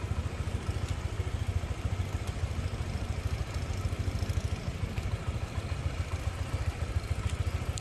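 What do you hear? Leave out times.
Motorcycle engine idling steadily.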